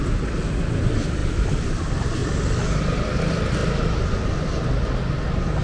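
Steady city-street ambience dominated by a low rumble of road traffic.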